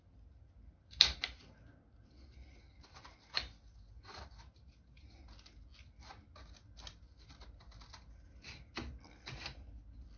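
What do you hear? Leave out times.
Plastic brake parts on a Bebe Mobile pram's rear axle clicking and knocking as they are handled and fitted together: many light clicks with a few sharper knocks.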